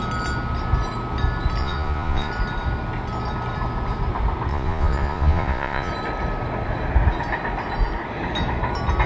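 Distant bulldozer running in a creek bed, heard as a low continuous rumble, with steady high chime-like ringing tones over it.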